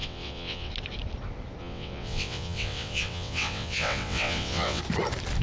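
Dogs playing together, a scatter of short, sharp sounds from them that grows busier about halfway through. The sound cuts out suddenly shortly before the end.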